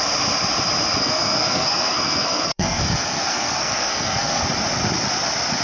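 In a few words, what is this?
waterfall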